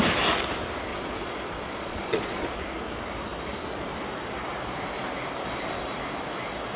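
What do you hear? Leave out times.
A cricket chirping steadily in short, evenly spaced high-pitched chirps.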